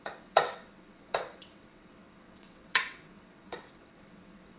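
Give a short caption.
A fork clicking against a plate and the slow cooker's pot as raw chicken tenderloins are moved into it one by one. About a dozen separate sharp clicks and knocks, irregularly spaced.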